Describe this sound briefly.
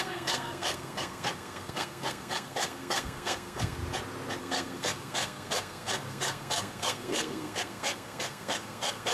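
European hedgehogs courting.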